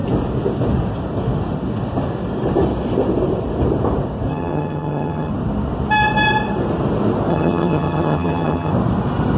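New York City subway train running with a steady rumble, and one short horn toot a little past halfway.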